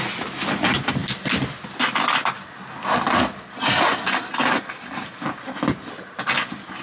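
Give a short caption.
Hands pressing and working at the lid of an overfull hard-shell suitcase to force it shut: scattered knocks, clicks and rubbing against the ridged shell, with rustling of the packed clothes.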